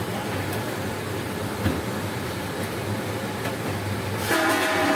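Nacho chips deep-frying in hot oil in a brass kadhai over a gas burner: a steady sizzling rush over a low hum. Near the end a short held tone sounds for under a second.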